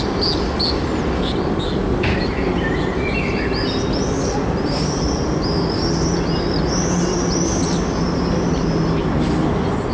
Štítného, Olomouc, Česká republika - birds, summer evening
birds recorded at the balcony on a summer evening
Olomouc-Nová Ulice, Czech Republic